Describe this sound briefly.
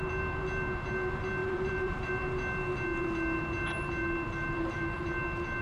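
Railroad grade-crossing bells ringing steadily over the low rumble of an approaching Metra commuter train led by an EMD F40PH-2 diesel locomotive.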